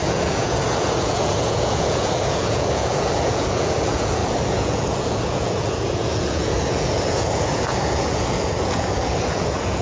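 Steady outdoor rushing noise with no pitch or rhythm, with a single short click about seven and a half seconds in.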